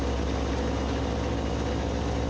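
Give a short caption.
Compact tractor engine running steadily, driving a front-mounted snowblower whose auger is spinning.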